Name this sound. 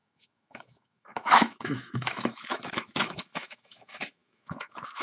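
card wrapper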